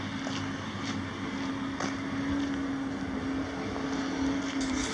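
Caterpillar 3126 inline-six turbo diesel of a Sterling LT7500 dump truck idling steadily with an even hum, and a sharp click about two seconds in.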